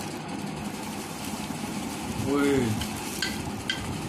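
Metal spoon clinking against a ceramic serving bowl four or five times in the last second and a half, over a steady background hiss.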